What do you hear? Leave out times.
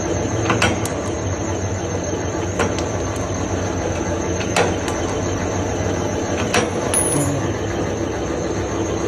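Rebar cutting machine running with a steady motor and gearbox hum.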